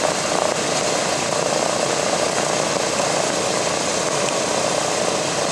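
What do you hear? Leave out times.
Radial piston engines of a WWII bomber running steadily, an even drone.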